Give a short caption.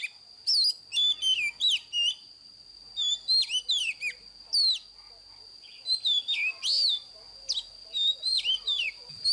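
Oriental magpie-robin singing: a fast, varied run of clear whistles and chirps with short pauses between phrases, over a steady high-pitched whine.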